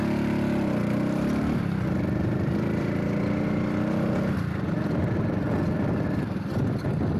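Small motorcycle engine running steadily and loudly, its pitch dipping slightly about half a second in; the note turns rougher and less even about four and a half seconds in.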